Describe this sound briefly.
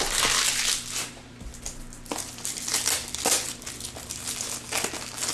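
Foil wrappers of Panini Donruss Optic baseball card packs crinkling and tearing as the packs are opened by hand. The crinkling comes in irregular bursts with a few short, sharp clicks.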